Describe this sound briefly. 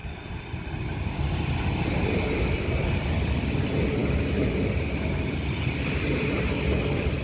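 ICE T (DB Class 411) electric multiple unit passing close by at speed.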